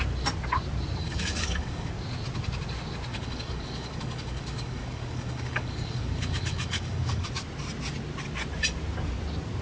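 A hand tool scratching and scraping firm clay in short clusters of light clicks, over a steady low hum.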